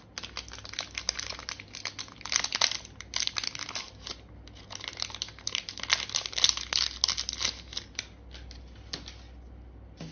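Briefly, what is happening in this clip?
Plastic wrapper of a pack of mini watercolour marker pens crinkling as it is handled and opened by hand. The crackling comes in several bursts with short pauses between.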